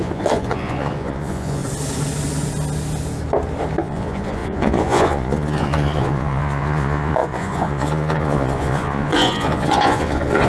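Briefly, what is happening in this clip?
Aluminium cans and plastic bottles being handled and pushed by hand into a reverse vending machine's round intake: scattered sharp clinks, knocks and scrapes of the containers.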